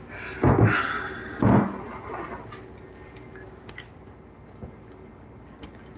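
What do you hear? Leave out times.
Stainless-steel soup pot set down on a countertop.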